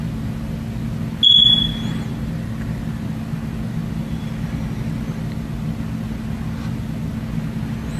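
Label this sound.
squeak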